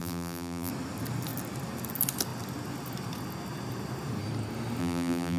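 Heat gun blowing a steady stream of hot air, with a few sharp clicks about one and a half seconds in as a hobby knife scrapes and chips away the cracked back glass of an iPhone 11.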